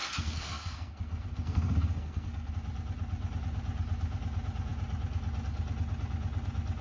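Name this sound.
motorcycle engine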